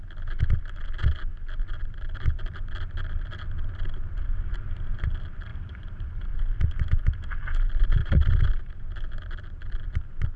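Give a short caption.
Mountain bike descending a dirt trail heard from a helmet camera: wind rumbling on the microphone in gusts, tyres on dirt, and rapid rattles and knocks from the bike over bumps.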